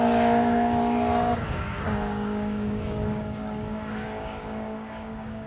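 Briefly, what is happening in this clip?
BMW M3 E30 DTM race car's naturally aspirated four-cylinder engine accelerating hard, its pitch climbing.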